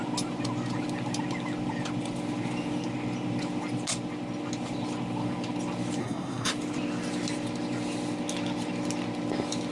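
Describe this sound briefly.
A few light clicks and taps of painted sheet-metal accessory parts being handled and fitted together.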